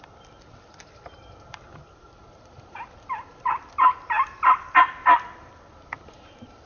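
A wooden turkey box call worked by hand, giving a run of about eight hen yelps at roughly three a second, starting about two and a half seconds in. Each yelp breaks from a low note to a higher one, and the run grows louder as it goes.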